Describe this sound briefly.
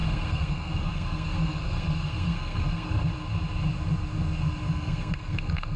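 Kawasaki Ultra 150 jet ski's two-stroke three-cylinder engine running steadily while the craft cruises over the water, with the rush of water under the hull.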